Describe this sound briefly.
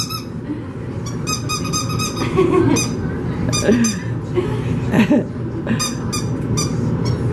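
Squeaky dog toy squeezed over and over, giving quick runs of sharp squeaks separated by short pauses.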